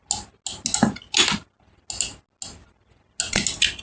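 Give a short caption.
Irregular clicking of a computer mouse and keyboard, with single clicks and quick runs of clicks.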